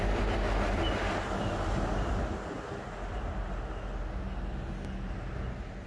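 Heavy container truck driving past close by, its diesel engine loudest at first and fading over about three seconds. Quieter street traffic noise remains after it has gone.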